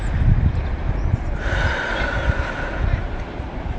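Wind buffeting the microphone in an uneven low rumble. From a little before the halfway point to near the end, a faint hiss with a thin steady whistle runs underneath.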